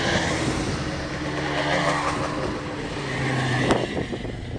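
Racing motorcycles passing one after another at close range, engines running hard, each one swelling as it goes by. A sharp knock comes about four seconds in.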